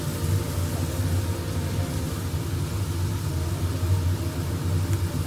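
Shrimp and green vegetable pieces simmering in a wok with a soft hiss, over a steady low machine hum.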